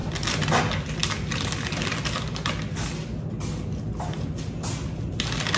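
Clear plastic bag of flour crinkling and rustling in irregular bursts as it is shaken and emptied over a glass mixing bowl.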